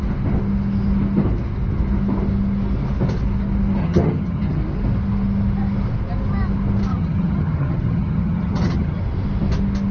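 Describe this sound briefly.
A passenger train running along the track, heard from inside the carriage.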